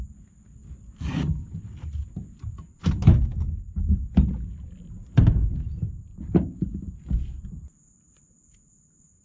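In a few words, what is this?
boat deck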